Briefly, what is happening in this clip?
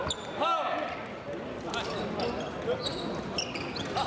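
Badminton played across several courts in a large, echoing sports hall: many sharp racket strikes on shuttlecocks, mixed with players' and spectators' voices and calls.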